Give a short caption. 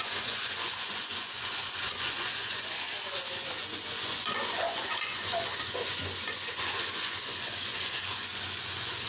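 Chicken pieces frying in ginger-garlic paste in a metal pot, a steady sizzle, while a metal spoon stirs and scrapes through them. The spoon knocks sharply against the pot a few times.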